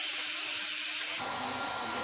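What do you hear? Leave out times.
Handheld electric hair dryer blowing steadily, drying a handmade cockroach craft.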